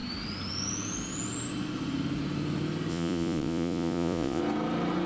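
Turbocharged pickup truck accelerating: a high turbo whistle rises steadily in pitch over an engine note that climbs slowly.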